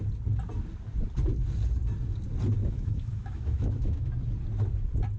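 Wind rumbling on the microphone aboard a small fishing boat on open water, with irregular knocks of water against the hull.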